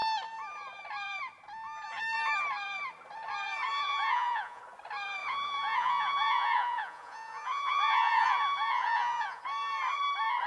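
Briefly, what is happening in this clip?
A flock of common cranes calling, many overlapping loud calls, each a short note that rises and falls.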